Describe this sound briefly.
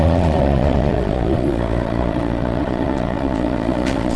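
Mercedes-Benz Citaro G articulated bus's Daimler OM 457 hLA diesel engine running as the bus drives, with some rattles and clicks.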